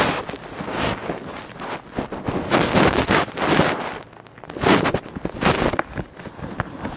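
Irregular rustling and handling noises, several short bursts of noise, the loudest a little after two and a half seconds in and again about four and a half seconds in.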